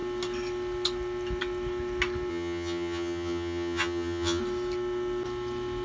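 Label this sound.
electrical hum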